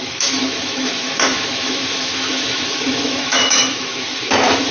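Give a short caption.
Metal spatula clinking and scraping against a metal kadai as chicken pieces are stirred and turned in hot oil, over a steady sizzle.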